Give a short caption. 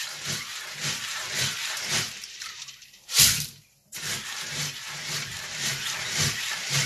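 Soybeans being sifted in a steel bowl of water with a strainer scoop, water swishing and sloshing steadily; this is jori sifting, which separates the beans from any stones.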